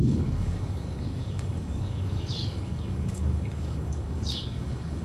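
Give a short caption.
Rice grains poured from a wooden bowl and pattering into a bowl of minced meat.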